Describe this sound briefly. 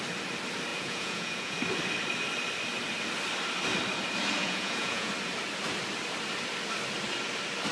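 Beer bottling line running: a steady loud din of glass bottles clinking and rattling as they crowd along chain conveyors, over a steady high machine whine.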